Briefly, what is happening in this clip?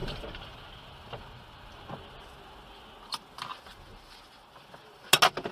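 Car driving on a wet road in rain, heard from inside.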